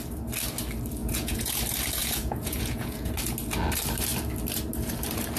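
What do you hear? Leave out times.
A bare hand squeezing and kneading raw ground beef with egg, onion and bell pepper in a foil-lined pan. It makes irregular wet squelches and crackles.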